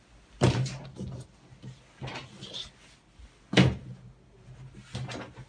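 Cotton canvas tote bag being handled on a table: flipped over, laid flat and folded up, with fabric rustling and two sharper thumps, about half a second in and about three and a half seconds in.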